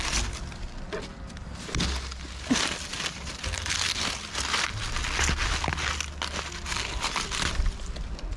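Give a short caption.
Crisp young Japanese knotweed shoots being snapped off by hand: a series of sharp cracks and crackles from the hollow, jointed stalks breaking, mixed with leaves rustling and crumpling.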